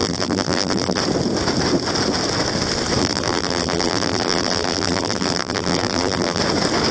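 Strong 20 to 30 knot wind rushing across a sailboat's deck and rigging and buffeting the microphone, with blown spray hissing. A steady, loud rush with no letup.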